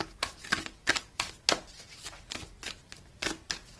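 Tarot cards being shuffled and handled in the hands: a run of short, crisp card slaps and flicks, irregular, about three a second.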